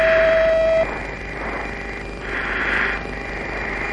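Mirage 2000 cockpit audio with radio hiss. A steady tone cuts off about a second in, then soft puffs of hiss come about every two and a half seconds.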